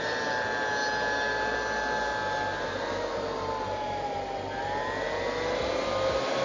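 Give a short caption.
Leister electric groover's motor running with a steady high whine as it cuts a groove along a floor-sheet seam.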